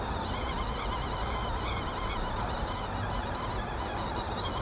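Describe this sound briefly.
Axial AX10 RC rock crawler's electric motor and gears whining as it crawls over boulders.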